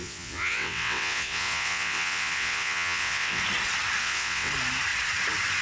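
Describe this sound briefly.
A metal spatula scrapes and taps a stainless-steel pan of frying garlic and onion.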